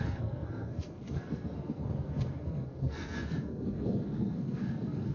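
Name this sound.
thunder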